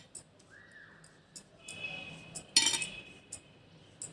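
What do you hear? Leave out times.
A metal spoon clinking against a glass bowl as chili-garlic paste is scooped and stirred: about half a dozen sharp, separate clinks spread out with quiet gaps between.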